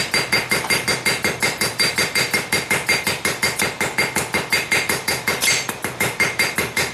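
Hand hammer striking a hot railroad-spike fork tine on a steel anvil in a fast, steady rhythm of about five blows a second, each blow ringing: rounding off the tine.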